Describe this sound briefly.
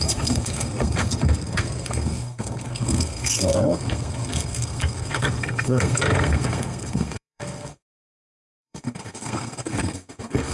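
A bunch of keys jangling, with a key clicking and scraping at a door lock as it is fumbled into the keyhole.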